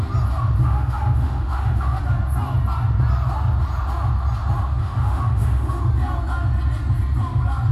Zhongzheng Dist., Taipei City - Shouting slogans
Protest songs, Cries, Shouting slogans, Binaural recordings, Sony PCM D50 + Soundman OKM II